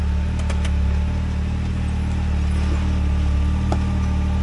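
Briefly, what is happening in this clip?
Can-Am Maverick X3's turbo three-cylinder engine running at low revs, with a few brief rises in revs and several sharp clunks. It grows slowly louder.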